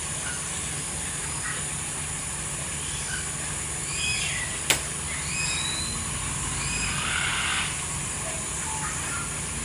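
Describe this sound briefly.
Scattered short, high bird chirps and whistles, some gliding up or down in pitch, over a steady high hiss.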